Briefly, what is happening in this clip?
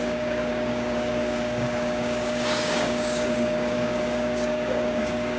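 A steady electric motor hum holding several fixed pitches at an even level, with a few brief rustles.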